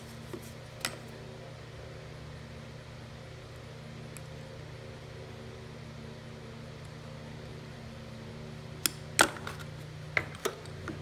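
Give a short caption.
Sharp metallic clicks and snaps of pliers working a spring hose clamp onto the fuel line at a small-engine carburetor.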